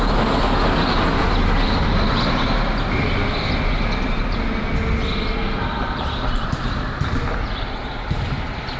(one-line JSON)
{"title": "牡丹鄉石門路, Pingtung County - Township settlement center", "date": "2018-04-02 18:07:00", "description": "Child, traffic sound, Birds sound, Small village, Township settlement center", "latitude": "22.13", "longitude": "120.77", "altitude": "89", "timezone": "Asia/Taipei"}